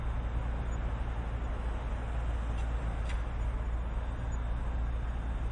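Jackhammer running steadily, a continuous dense hammering with a heavy low rumble, with a couple of faint clinks about halfway through.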